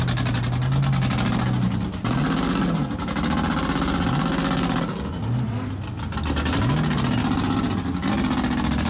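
Off-road race car engines revving in repeated bursts, the pitch rising and falling every second or so, as Ultra4 rock racers crawl up a boulder obstacle under load.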